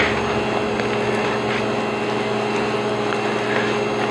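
Steady mechanical hum, like a kitchen's ventilation or appliance running, with a few faint soft ticks.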